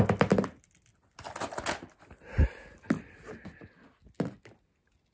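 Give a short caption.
A cat pouncing on and batting at a string wand toy on a shag rug.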